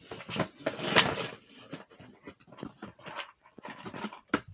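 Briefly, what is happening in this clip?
Cardboard toy box and plastic fidget toys being handled on a bed: irregular rustling, scraping and light clicks in short clusters.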